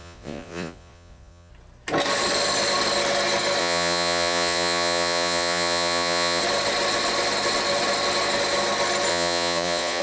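Small wood lathe running with a steady whine while a hand-held sandpaper disc rubs against the spinning pen blank, giving a steady hiss. The sound starts abruptly about two seconds in and fades out just before the end, after a couple of seconds of faint handling sounds.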